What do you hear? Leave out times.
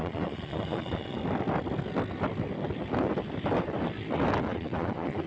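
Wind buffeting the microphone of a moving motorcycle, with the bike's engine and road noise running underneath.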